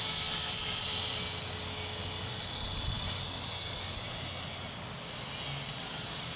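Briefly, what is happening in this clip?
Walkera V400D02 electric RC helicopter flying, a steady high-pitched whine of its motor and rotor, with wind rumbling on the microphone.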